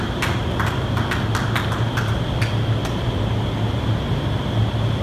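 Indoor skydiving wind tunnel running: a steady, loud roar of the airflow and fans with a low hum underneath, and a string of sharp, irregular clicks through the first half.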